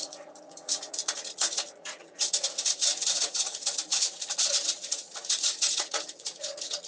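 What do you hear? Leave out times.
A paintbrush scrubbing oily air compressor parts in a metal tray of cleaning liquid: runs of wet, scratchy brushing strokes.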